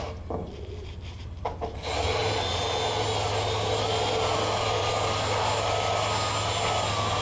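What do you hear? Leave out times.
Milwaukee brushless cordless drill spinning a drill brush that scrubs a plastic truck bed rail cap. The motor whine wavers in pitch as the trigger speed changes.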